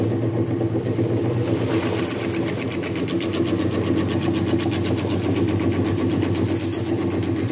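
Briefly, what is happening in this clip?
GSL-series plastic granulator running steadily while grinding polypropylene sack twine.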